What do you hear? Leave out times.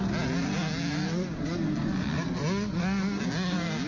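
Dirt bike engines revving hard in a pack of off-road racers. The camera bike's own engine is loudest, its pitch climbing and dropping again and again through the gears, with other bikes' engines running alongside.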